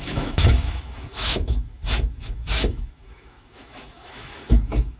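Handling noises: rustling and a handful of soft thumps and knocks as things are moved by hand, with a quiet pause in the middle and a low thump near the end.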